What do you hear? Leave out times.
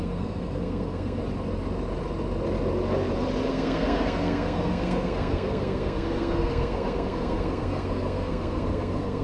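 John Deere 7610 tractor's six-cylinder diesel engine running at low revs as it backs up to a square baler's hitch and settles to idle.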